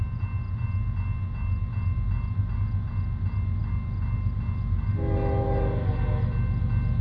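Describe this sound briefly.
Diesel freight train approaching and passing a grade crossing while the crossing bell rings steadily.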